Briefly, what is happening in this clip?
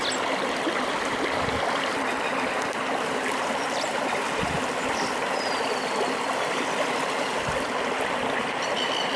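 Floodwater running over the ground in a shallow stream: a steady rush and trickle of water.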